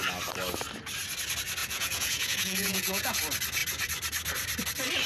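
Abrasive pad scrubbed by hand against the wall of a diesel engine's cylinder liner bore, in quick, even back-and-forth strokes.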